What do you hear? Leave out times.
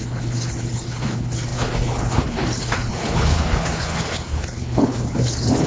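Water running from a tap into a laundry sink, splashing over hair being rinsed under it, with a steady low hum beneath the running water.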